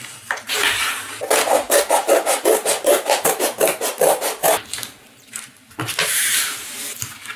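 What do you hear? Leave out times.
Scissors cutting through corrugated cardboard.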